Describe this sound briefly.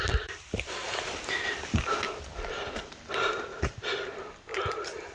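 A hiker breathing hard while climbing a steep mountain trail.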